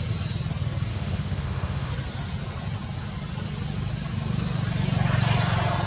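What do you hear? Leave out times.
Steady low rumble of motor traffic.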